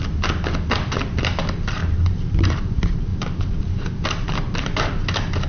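Tarot deck being shuffled by hand: a quick, irregular run of card clicks and slaps, several a second, over a low steady hum.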